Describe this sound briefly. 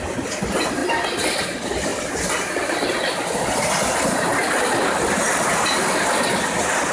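Railroad tank cars of a long freight train rolling past close by: a loud, steady rumble and rattle of steel wheels on rail, with clicking as the wheels run over rail joints.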